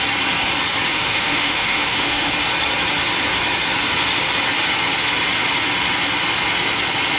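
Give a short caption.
Homemade circular-saw sawmill running steadily.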